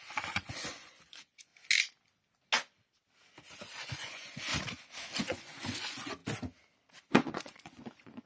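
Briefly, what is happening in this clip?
A box cutter slitting the packing tape on a cardboard shipping box, with the tape tearing and the cardboard scraping, in several separate bursts with short pauses between them.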